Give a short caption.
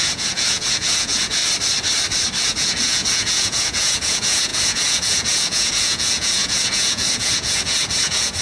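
Sandpaper rubbed by hand over spot putty on a motorhome's painted side, in quick, even back-and-forth strokes.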